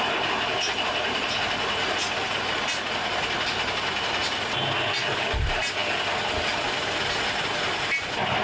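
Metal lathe running with a steady mechanical noise while a steel shaft is turned, with a low thump about five and a half seconds in.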